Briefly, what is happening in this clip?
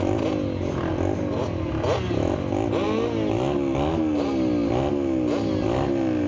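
A gate full of small two-wheel mini dirt bikes revving at the motocross start. Several engines blip their throttles up and down over each other in a constant, shifting din while the riders wait for the gate to drop.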